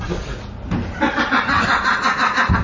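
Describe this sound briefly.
DeWalt cordless drill-driver driving screws through a plywood subfloor sheet into the wooden floor framing, run in short trigger bursts: a quieter rattling run.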